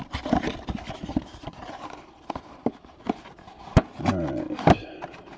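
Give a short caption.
Cardboard Panini Flux blaster box being torn and pried open by hand: a run of irregular crackles, clicks and scrapes as the flaps bend and tear.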